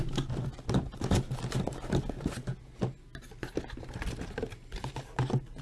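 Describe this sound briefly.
Cardboard case scraping and rubbing against tightly packed sealed card boxes as it is shaken and worked loose, with many small knocks.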